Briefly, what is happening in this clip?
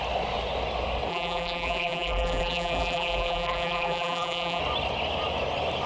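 A dense, continuous chorus of many overlapping animal calls, with short bird chirps above it.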